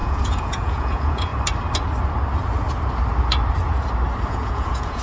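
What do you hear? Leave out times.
Sharp metallic clicks of a ring spanner on the upper nut of a new front stabiliser (drop) link as the nut is tightened by hand, about half a dozen clinks spread unevenly through the stretch. A steady low rumble runs underneath.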